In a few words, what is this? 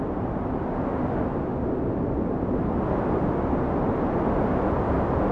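wind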